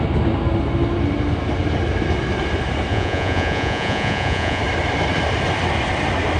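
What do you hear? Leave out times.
KRL TM 6000 electric commuter train, an ex-Tokyo Metro 6000 series unit, running past at close range.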